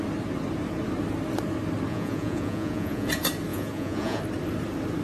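Steady low machinery hum aboard a ship, with a metal spoon clinking against a ceramic plate of fried rice a few times, loudest near the end.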